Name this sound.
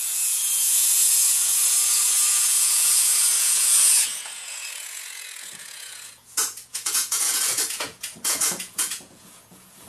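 pegboard hooks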